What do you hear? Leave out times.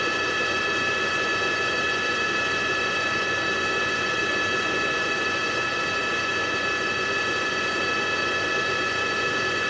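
Helicopter engine and rotor noise heard from on board: a steady turbine whine of several high tones over a constant rush, unchanging throughout.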